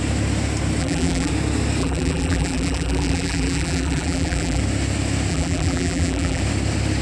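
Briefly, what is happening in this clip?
An engine-driven crop threshing machine running steadily: a continuous low engine drone with a broad rushing noise from the threshing and sieving over it.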